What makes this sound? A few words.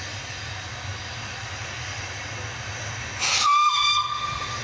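steam train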